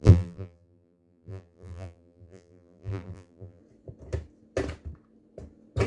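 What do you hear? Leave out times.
Rubber-soled sneakers stomping on a broken pumpkin on a wooden floor.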